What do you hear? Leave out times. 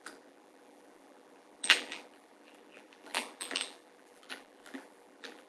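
Glass perfume bottles clinking and clicking against each other as they are picked up and set back down in a basket.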